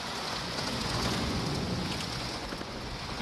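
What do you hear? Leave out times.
Rain and thunder.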